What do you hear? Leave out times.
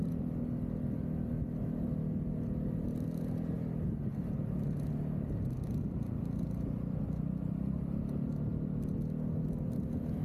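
Vespa GTV 300 scooter's single-cylinder four-stroke engine running under way at a fairly steady speed, its pitch dipping slightly and recovering a few times as the throttle eases and opens.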